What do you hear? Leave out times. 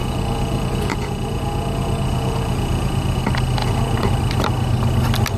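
Low, steady engine rumble of an approaching diesel locomotive, growing gradually louder.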